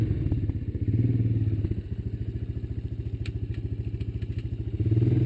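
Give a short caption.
Honda Recon ATV's single-cylinder four-stroke engine running while riding over a dirt trail, with a few loud throttle-ups and quieter easing-off stretches between them.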